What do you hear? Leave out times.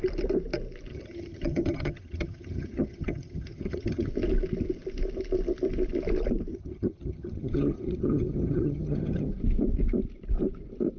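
Muffled underwater sound of a diver swimming: water gurgling and bubbling.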